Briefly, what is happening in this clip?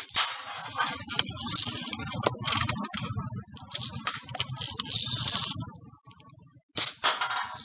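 Red Ryder lever-action BB gun being fired and worked.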